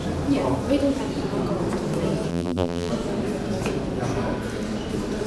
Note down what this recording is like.
guests entering the church, taking seats, talking, parents hushing up kids. the ceremony is about to begin.